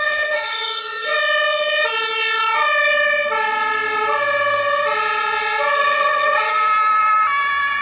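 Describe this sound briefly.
Two-tone sirens (German Martinhorn) of fire engines on an emergency run, alternating high and low.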